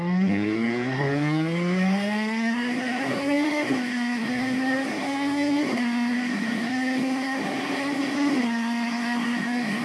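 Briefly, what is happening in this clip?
Ferrari 458 Italia's flat-plane-crank V8 at full throttle, revving hard toward its roughly 9,000 rpm redline. The rising engine note is broken by five quick upshifts, each dropping the pitch before it climbs again, with the gears lasting longer each time.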